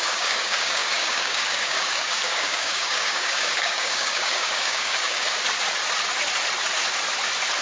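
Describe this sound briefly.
A small waterfall splashing steadily into a shallow rock pool, an even rush of falling water.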